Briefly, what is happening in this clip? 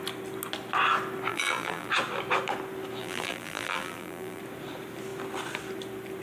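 Metal spoon clinking and scraping against a bowl while eating. The clicks come scattered: one early.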